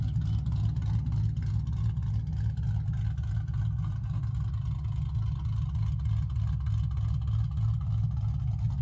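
Newly installed Ford 4.6 L three-valve V8 in a Mustang GT idling steadily, heard at the tailpipes as an even, deep exhaust note.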